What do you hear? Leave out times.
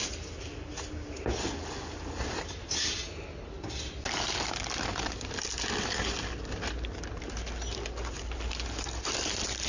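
Clear plastic packing film crinkling and rustling in irregular bursts as it is pulled off black wire cage panels.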